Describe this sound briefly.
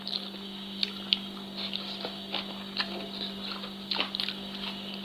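Eating sounds: small wet smacks and clicks of chewing rice noodles and papaya salad eaten by hand, coming irregularly, over a steady low hum.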